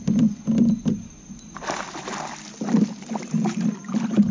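Spinning reel being cranked on a fishing rod, giving a rhythmic low whir with clicks a few times a second. A rushing hiss lasts about a second a little before the middle.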